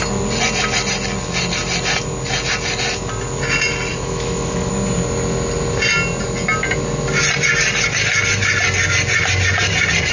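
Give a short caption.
Wire brush scrubbing slag off fresh stick welds on thin galvanized steel square tube, in fast back-and-forth strokes.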